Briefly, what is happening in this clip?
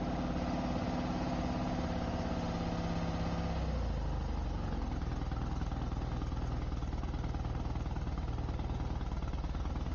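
1985 BMW R80 G/S Paris-Dakar's air-cooled boxer twin cold-started on choke: a few clicks first.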